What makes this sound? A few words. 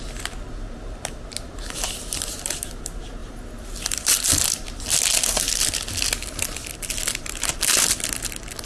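plastic wrapper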